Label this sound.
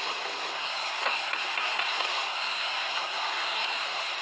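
kitchen utensil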